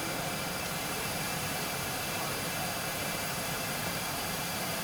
two large pots filled with broth and game on gas burners. the chef talking with friends while stirring the dish.
29 September 2012, ~16:00